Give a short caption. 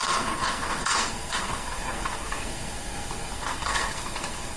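Plastic toy vehicles clicking and clattering lightly against each other as they are handled in a cardboard box.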